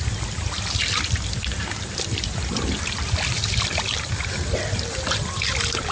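Hands groping through shallow, thick muddy water, with small scattered splashes and squelches over a steady low rumble.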